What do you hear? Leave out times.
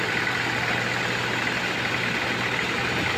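Band sawmill running steadily, its blade sawing through trembesi (rain tree) timber.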